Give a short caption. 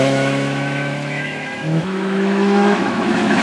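Rally cars driven flat out on a tarmac stage: a car's engine revs up and drops back with each gear change as it passes, with tyre squeal.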